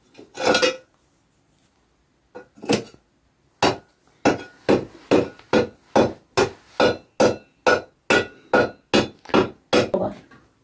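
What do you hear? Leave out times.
Hand broom sweeping an earthen floor into a dustpan.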